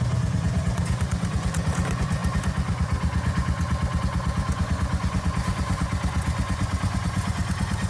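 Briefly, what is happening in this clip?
Royal Enfield Classic 350 single-cylinder engine idling steadily with an even beat.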